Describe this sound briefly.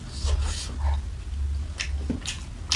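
Close-miked wet chewing and lip-smacking of a handful of rice and curry: many short, irregular mouth clicks, over a steady low hum.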